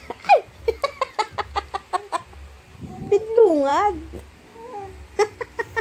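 Playful human vocal sounds: a quick run of about a dozen short clucks or tongue clicks, then a wavering, cooing call about three seconds in, and a few more clucks near the end.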